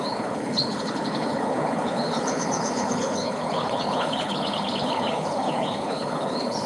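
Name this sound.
songbird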